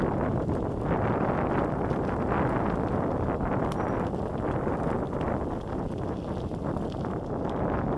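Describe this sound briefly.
Wind rushing over the microphone of a riding mountain biker's camera, with a continual clatter and rattle from the mountain bike rolling fast over a rough dirt trail.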